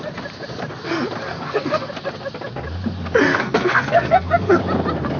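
Birds chirping in many short calls, with a low engine hum that comes in about halfway.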